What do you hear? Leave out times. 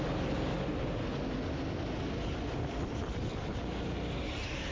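A Sodi rental kart's engine running hard while lapping, heard from on board the kart: steady and loud.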